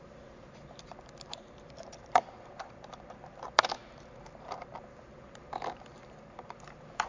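Thin PET plastic bottle crinkling and clicking as it is handled and a rubber band is tucked through its fins: scattered small clicks and crackles, with two sharp clicks about two and a half and three and a half seconds in.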